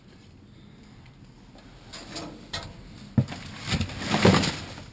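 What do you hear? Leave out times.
A hand-held pole or hook prodding trash in a dumpster.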